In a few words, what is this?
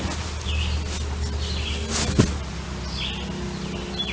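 bird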